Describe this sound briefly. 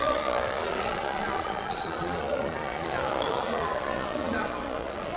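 Many children's voices chattering and calling over one another in a large, echoing gym, with volleyballs being hit and bouncing on the court floor now and then.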